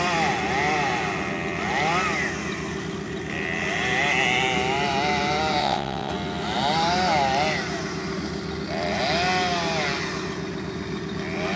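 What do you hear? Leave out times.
Chainsaw running and revving, its pitch rising and falling, over a steady lower engine drone.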